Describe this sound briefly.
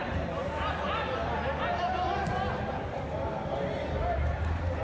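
Many voices overlapping at once: players and spectators calling out and chattering around a football pitch under a metal roof.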